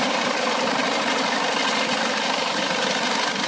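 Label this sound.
helicopter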